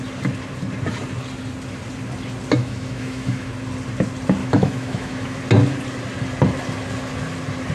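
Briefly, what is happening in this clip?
Wooden spoon stirring a thick stew in a nonstick pot, knocking and scraping against the pot over a steady sizzle from the cooking food. Sharp knocks are scattered through.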